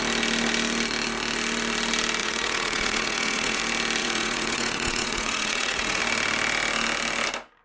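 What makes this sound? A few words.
impact wrench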